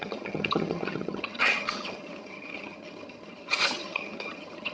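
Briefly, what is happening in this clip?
A person chewing and eating fish with the fingers, with scattered small clicks and light clinks of a ceramic plate being handled.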